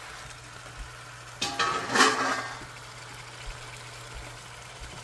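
A metal spoon scraping once against a large aluminium pot of beef and potatoes, about two seconds in, with a brief ringing edge, over a steady low hum.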